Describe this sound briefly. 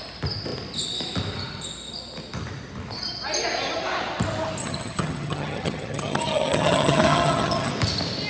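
Voices of spectators and players, with a basketball bouncing on the hardwood court, echoing around a large gym.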